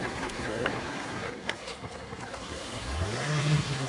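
Car engine revving up briefly near the end over general street noise.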